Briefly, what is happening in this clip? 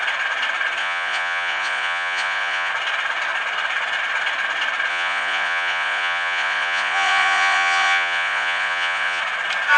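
Recorded Class 33 diesel locomotive sound played by a DCC sound decoder's small speaker in a model locomotive.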